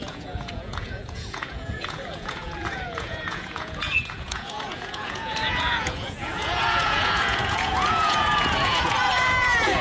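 A metal baseball bat strikes the ball with one sharp ping about three and a half seconds in, then spectators and players shout and cheer, getting louder over the last few seconds as the ball goes into the outfield.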